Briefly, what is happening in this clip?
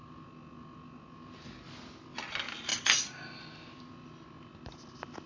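Plastic base-cover clips of a dishwasher clicking and rattling as they are pried and pushed.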